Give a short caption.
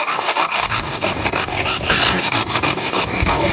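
A dog panting close to the microphone, in quick repeated breaths.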